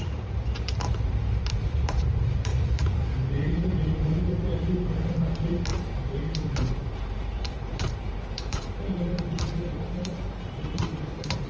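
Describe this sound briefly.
A small metal hobby-knife blade scraping and picking at a laptop motherboard, giving many small sharp clicks and scratches at an uneven pace, as charred board material is scraped away around a 19 V track that has shorted to the ground layer. A steady low rumble runs underneath.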